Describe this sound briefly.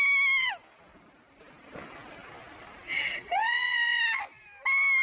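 Girls jumping into a cold swimming pool.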